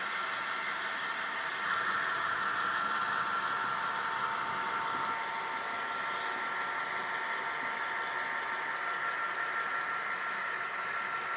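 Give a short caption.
HO scale model train running steadily on the layout track.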